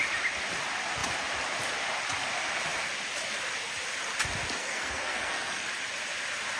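Steady hiss of a shallow river's water flowing over rocks, with a single dull thump close by a little before four and a half seconds in.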